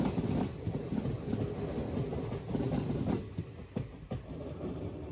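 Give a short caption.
Moving passenger train heard from an open coach door: the rumble of wheels on rails.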